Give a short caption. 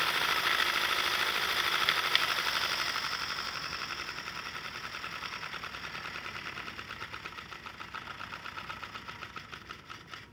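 Mamod SL1 16mm-scale live-steam locomotive running free on blocks: a rapid, hissing chuff of steam exhaust from its oscillating cylinders.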